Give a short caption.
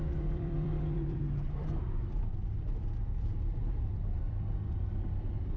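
Lada Zhiguli's inline-four engine running under load, heard from inside the car over constant road rumble.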